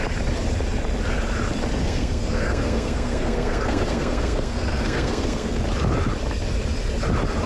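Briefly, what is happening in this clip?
Continuous rumbling noise from a mountain bike descending a loose, rocky dirt track at speed: tyres rolling over gravel and stones, mixed with wind buffeting the handlebar-mounted camera's microphone.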